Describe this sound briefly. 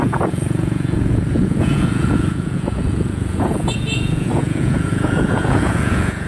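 Motorcycle engine running while riding through street traffic.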